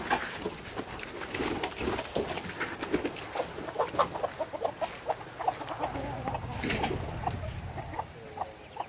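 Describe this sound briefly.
Domestic chickens clucking in quick, short calls as they hurry out of their coop, eager to get out after being kept in all morning.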